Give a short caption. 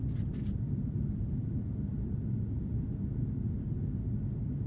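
Steady low rumble of engine and airflow noise inside the cabin of an Airbus A330-343 airliner in flight.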